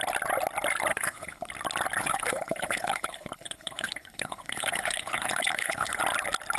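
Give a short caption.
Water sloshing and gurgling around a camera held underwater in shallow water, a dense crackling wash of sound.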